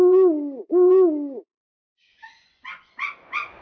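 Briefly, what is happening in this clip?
Bald eagle's rapid, high-pitched chattering chirps.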